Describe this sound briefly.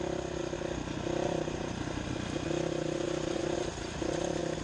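Dirt bike engine under way, revving up and easing off over and over as the throttle is opened and closed, over a steady rush of wind and road noise.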